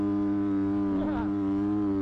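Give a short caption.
Four-stroke Honda CRF250RX dirt bike engine on a steep hill climb.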